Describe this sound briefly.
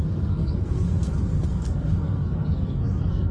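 Outdoor ambience: a steady low rumble with faint, scattered bird calls, perhaps crows, and a few brief clicks.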